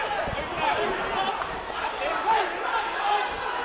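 Boxing crowd at ringside shouting and talking over one another, several voices at once.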